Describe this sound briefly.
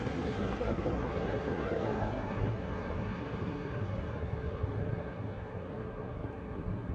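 Airbus A321's twin CFM56 turbofan engines on landing approach, passing low overhead. The high whine and rushing jet noise swell.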